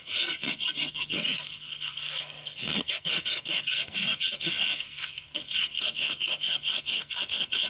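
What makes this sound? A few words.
hoof rasp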